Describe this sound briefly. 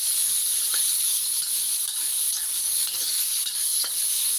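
Minced meat sizzling in hot oil in a wok, with a spatula scraping and clicking against the pan as it is stir-fried. The sizzle is a steady hiss, and the spatula strokes come irregularly throughout.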